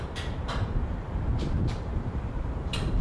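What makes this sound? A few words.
footsteps on metal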